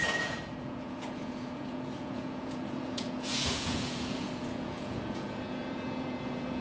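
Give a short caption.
Inside a Stockholm Metro C14 car.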